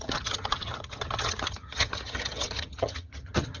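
Plastic soft-bait packages crinkling and rustling as they are handled, with irregular small crackles throughout.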